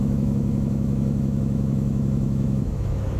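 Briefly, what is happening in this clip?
Peterbilt 379's diesel engine drones steadily at highway cruise, heard from inside the cab with road rumble underneath.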